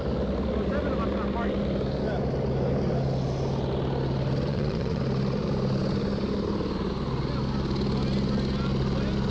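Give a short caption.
Helicopter running on the pad: a loud, steady drone with a low hum.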